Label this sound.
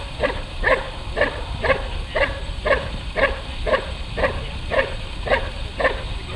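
dog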